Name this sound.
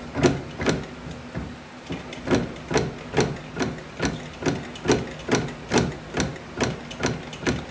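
bat rolling machine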